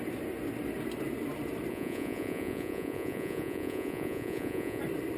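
O scale three-rail model train rolling along the track, heard from a car in the train: a steady rumble of wheels on rail and the locomotive's running gear.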